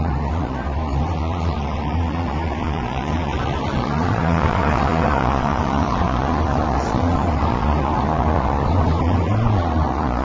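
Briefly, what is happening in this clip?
City street traffic.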